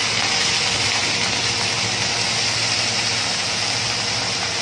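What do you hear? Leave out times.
Sliced bitter melon with garlic and ginger sizzling steadily in hot oil in a nonstick wok, with a few light clicks of the spatula.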